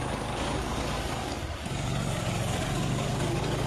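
Small engine of a child's snowmobile running as it drives over snow. It eases off briefly about halfway through, then picks up and runs harder.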